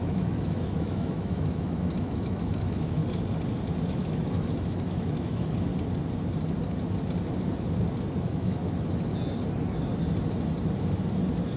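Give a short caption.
Loud, steady low rumble inside the cabin of an Airbus A380 rolling out on the runway after touchdown: the engines and the wheels on the runway together.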